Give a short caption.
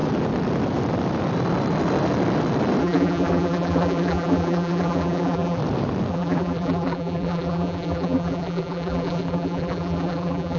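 RC model airplane's engine and propeller running steadily in flight, mixed with heavy wind rush on the onboard camera's microphone, with a faint steady high whine above.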